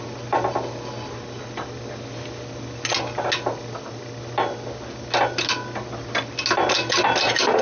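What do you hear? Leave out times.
Homemade hydraulic shop press being worked to bend a red-hot steel strap into a U-shaped clevis in a jig. A few scattered clicks and knocks come first.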